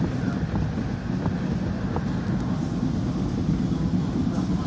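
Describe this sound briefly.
City bus engine and road noise heard from inside the cabin while riding.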